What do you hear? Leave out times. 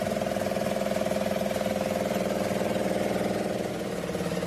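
Metal lathe running with a gearbox main shaft turning in its chuck.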